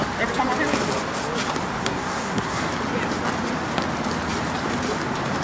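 Indistinct distant voices of players and onlookers over a steady outdoor background hiss, with no clear bat contact.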